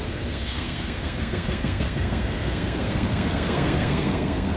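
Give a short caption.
Freight train of covered hopper cars rolling past close by: a steady loud rumble of steel wheels on the rails with clickety-clack over the rail joints.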